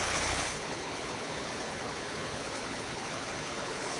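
Steady rushing of a small mountain waterfall, dropping to a quieter, steady hiss about a second in.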